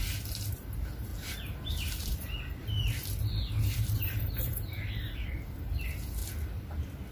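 Fingers squeezing and mixing cooked rice with curry on a plastic plate, giving a string of soft, wet squishes and clicks, over a low steady hum.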